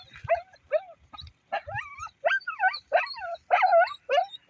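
A dog barking over and over in a rapid run, about three short, pitched barks a second.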